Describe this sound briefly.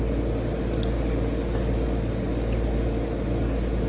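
Close-up eating sounds: soft, wet chewing and mouth noises as chicken is eaten by hand.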